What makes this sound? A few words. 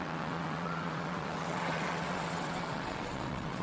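traffic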